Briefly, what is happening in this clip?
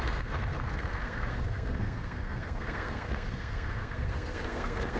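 A 2019 Giant Trance E+ 2 electric mountain bike rolling fast down a dirt trail: a steady rumble of wind and tyres on the microphone.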